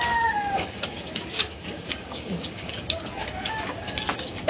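A rooster crowing: the held end of its crow slides downward and stops under a second in. Faint clicks of eating follow.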